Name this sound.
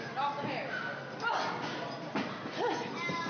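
voices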